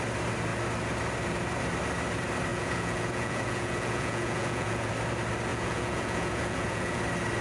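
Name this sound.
locomotive engine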